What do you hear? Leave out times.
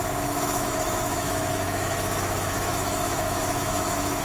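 Ford TW15 tractor's six-cylinder diesel engine running at a steady pitch under load while pulling a field cultivator.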